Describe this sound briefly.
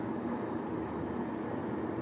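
Steady tyre and road noise heard inside a car's cabin on a freeway, an unbroken rumble with a low hum running through it.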